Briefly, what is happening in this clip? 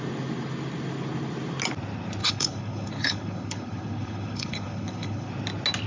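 Small kitchen handling sounds.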